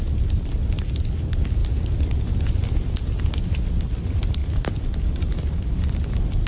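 Burning wood fire crackling: a steady low rumble of flames with scattered sharp pops of the wood, two of them louder.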